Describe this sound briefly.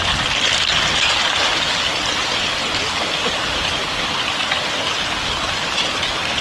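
Steady rushing of a mountain stream.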